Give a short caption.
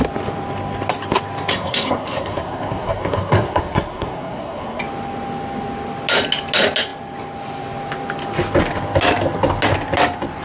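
A metal spoon and a stainless steel jam funnel clinking and scraping as stewed apple is spooned into glass canning jars: scattered irregular clinks, with a few louder clusters.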